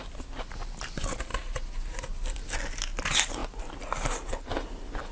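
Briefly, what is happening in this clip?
Close-up biting and crunching of a hard frozen, pepper-shaped piece of ice: teeth crack off chunks and chew them, in many sharp cracks one after another.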